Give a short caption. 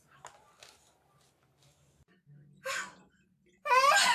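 Raw green chillies being bitten and chewed, a run of short crisp crunches at irregular intervals.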